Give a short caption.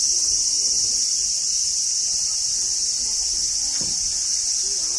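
A steady, high-pitched chorus of insects shrilling in the garden trees, unbroken throughout, with a few faint knocks.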